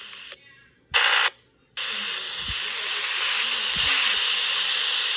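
Midland weather radio's speaker: a brief burst of sound about half a second in, then, about one and a half seconds in, steady loud radio static hiss that runs on.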